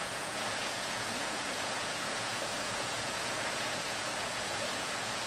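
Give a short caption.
Steady, even rushing noise with no breaks, like falling water.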